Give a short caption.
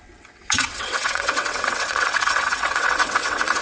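Sony TC-K777 cassette deck's tape transport fast-winding a cassette in three runs, each started and stopped with a sharp click of the transport keys and the reel brakes.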